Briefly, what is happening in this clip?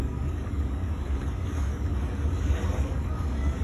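Thunderstorm wind and rain heard through a window as a steady low rumble.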